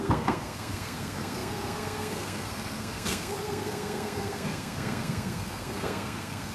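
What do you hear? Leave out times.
Workshop noise at a guillotine paper cutter.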